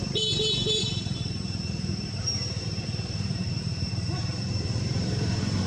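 Steady low rumble of a running engine, with a thin steady insect drone above it and a brief high squeak about half a second in.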